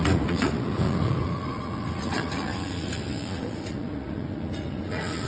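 Forge-shop machinery of a 250-ton hot forging press line running with a steady low hum, broken by sharp metallic clicks and knocks, the loudest pair coming just after the start.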